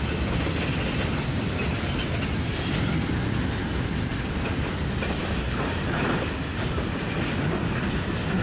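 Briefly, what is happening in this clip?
Freight train rolling past at close range: tank cars and covered hoppers on steel wheels, clacking over rail joints.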